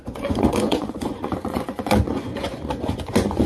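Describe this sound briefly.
Cardboard shipping box being handled and its flaps pulled open: irregular scraping, rustling and sharp taps of cardboard.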